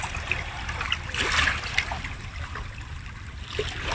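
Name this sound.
waves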